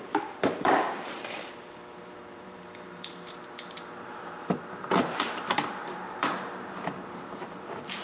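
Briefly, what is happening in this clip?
Scattered clicks, taps and knocks of hard plastic dash trim, clips and screws being handled and fitted by hand.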